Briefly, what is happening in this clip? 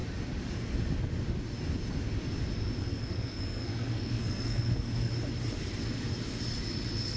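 Double-stack container cars of a Union Pacific freight train rolling past on a curve: a steady rumble of wheels on rail.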